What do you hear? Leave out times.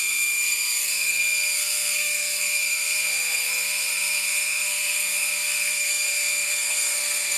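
Walkera 4F200LM radio-controlled electric helicopter flying, its motor and rotors making a steady high-pitched whine. The tone sweeps up and down now and then as the helicopter lifts off and moves about.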